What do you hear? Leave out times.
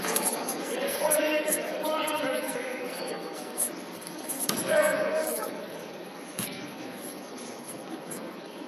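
Indistinct voices calling out across a large, echoing gymnasium during a basketball game.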